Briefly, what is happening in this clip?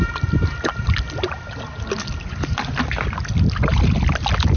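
Wet mud squelching and sucking as booted legs wade through deep, soft tidal mud and a hand digs into it, in irregular low squishes with small wet clicks.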